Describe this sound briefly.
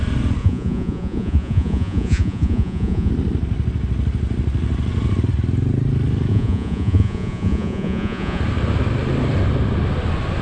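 Adventure motorcycle being ridden, its engine running steadily under a rush of wind and road noise.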